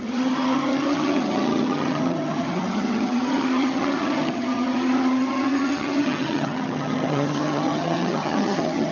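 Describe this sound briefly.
GT3 race car engines running hard at trackside, their pitch stepping up and down with gear changes.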